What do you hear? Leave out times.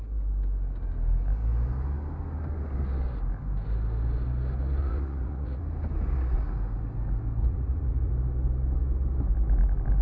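Car engine and road rumble heard from inside the cabin as the car pulls away from a stop.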